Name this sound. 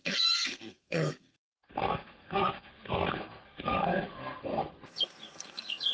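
chick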